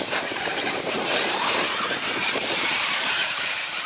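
Radio-controlled 1/10-scale electric short course race trucks running on a dirt track: the high whine of their motors over the hiss of tyres on dirt, swelling to its loudest about three seconds in as trucks pass close.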